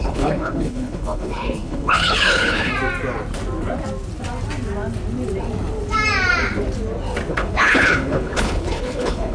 baltic sea, night ferry, duty free shop
recorded on night ferry trelleborg - travemuende, august 10 to 11, 2008.